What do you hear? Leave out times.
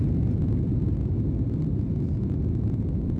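Steady low rumble of a jet airliner's cabin in flight.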